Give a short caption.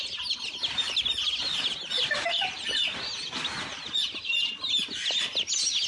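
A crowd of baby chicks peeping continuously, many short high falling cheeps overlapping one another.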